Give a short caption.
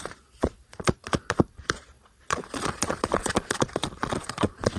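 A metal spoon stirring thickening hand-soap and toilet-paper slime in a plastic tub.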